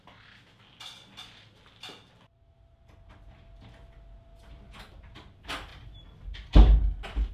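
Scattered knocks and clicks, with one heavy thump about seven seconds in, followed by a couple of softer knocks.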